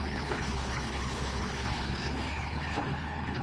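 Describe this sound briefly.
Caterpillar 375L excavator's diesel engine running steadily as the machine digs and swings.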